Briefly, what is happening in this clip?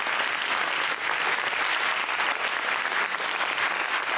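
Audience applauding, breaking out suddenly from near silence and holding at a steady level.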